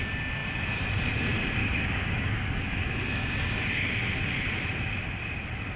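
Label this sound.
wind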